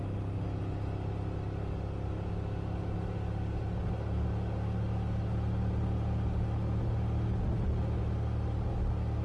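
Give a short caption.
Motorcycle engine running through a stock muffler on an Akrapovic header while riding.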